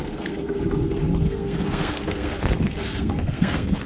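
A bow-mounted electric trolling motor runs with a steady whine as it steers the boat. Wind buffets the microphone, and water laps at the hull.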